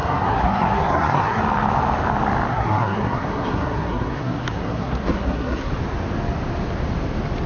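City street traffic noise: a steady low rumble, with a vehicle swelling past in the first few seconds and fading, and a few faint ticks later on.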